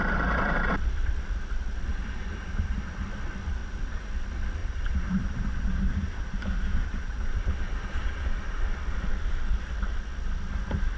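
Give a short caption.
Water sloshing against a sea kayak's hull, with a low gusty rumble of wind on the microphone.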